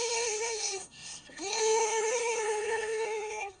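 A toddler imitating a drill with their voice: two long, high-pitched, steady tones, the first about a second long, then after a brief break a longer second one.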